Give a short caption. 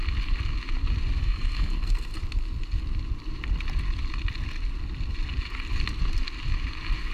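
Steady wind rumbling on the microphone over the rolling noise and rattle of a mountain bike on a dirt road.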